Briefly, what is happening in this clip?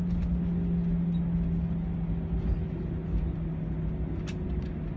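Airbus A321 cabin noise while taxiing: a steady rumble from the engines at taxi power.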